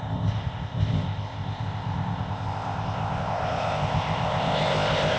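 A motor vehicle's engine passing on a road, growing steadily louder as it approaches and loudest near the end.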